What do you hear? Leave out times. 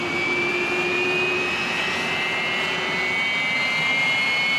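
Gazelle helicopter's Turbomeca Astazou turboshaft starting up.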